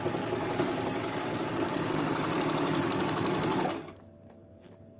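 Baby Lock overlock serger running steadily at speed as it stitches a knit side seam and chains off the end, then stopping abruptly about four seconds in. A faint hum and a few small clicks follow.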